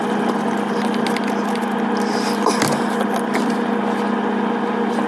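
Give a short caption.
Small screwdriver and hard plastic RC car parts being handled while a sway bar is fitted: a few soft clicks over a steady low hum.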